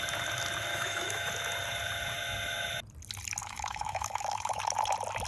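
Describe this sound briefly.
Miniature electric water pump running with a steady whine while its jet of water splashes into a small plastic pond.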